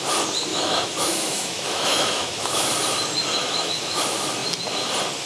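Footsteps on leaf litter and broken debris, about one step a second, against steady outdoor background noise.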